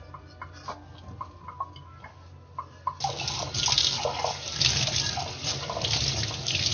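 A kitchen tap running into a sink as a stainless steel milk-frothing jug is rinsed under it. The water starts about three seconds in, after a few light clinks, and cuts off suddenly near the end.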